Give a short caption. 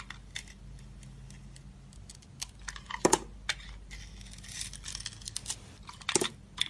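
Thin metal blade cutting into a hard bar of soap.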